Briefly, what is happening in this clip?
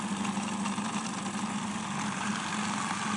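Countertop blender's motor running steadily with a quiet, even hum while its blades churn frozen strawberries, frozen banana and mascarpone into a thick ice-cream mix.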